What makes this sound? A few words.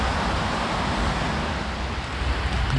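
road traffic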